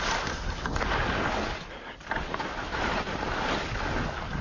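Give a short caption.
Skis hissing and scraping over snow, with wind rushing over the microphone.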